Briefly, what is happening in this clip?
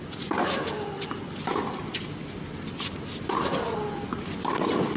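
Tennis rally on a hard court.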